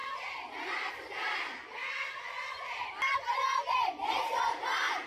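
A crowd of schoolgirls shouting slogans together in repeated bursts, getting louder about two-thirds of the way in.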